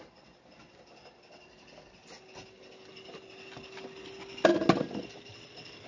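Small coal-fired live steam garden-railway locomotive running close by with its train: light metallic clicks and rattles over a faint steady tone, with a loud cluster of knocks and clatter about four and a half seconds in.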